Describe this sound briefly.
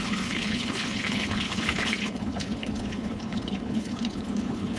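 Karaage (flour-coated chicken pieces) sizzling steadily as they shallow-fry in oil in a frying pan.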